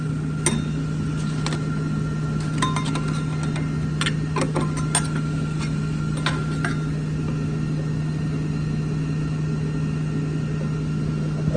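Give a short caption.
Arc welding on a truck frame: two short bursts of crackling.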